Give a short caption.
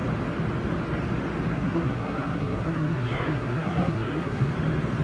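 Commercial kitchen ventilation running.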